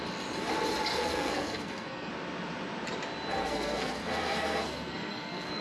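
Sunnen SV-30 CNC vertical hone running on a VW cylinder: a steady machine hum with a faint whine, swelling louder twice, about half a second in and again about three and a half seconds in.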